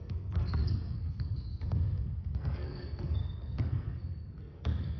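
Basketballs bouncing on a hardwood gym floor, with repeated sharp thuds and short, high sneaker squeaks from players running, echoing in a large gym.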